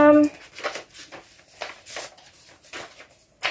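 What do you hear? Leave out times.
Paper rustling in short, irregular bursts as a letter is handled and opened from its envelope.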